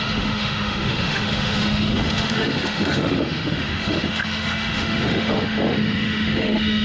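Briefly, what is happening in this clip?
John Deere 8345R tractor's six-cylinder diesel running steadily under load while pulling a disc cultivator through stubble.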